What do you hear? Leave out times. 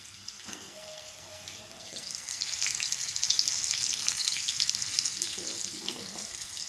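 Seekh kebabs sizzling in hot oil in a frying pan.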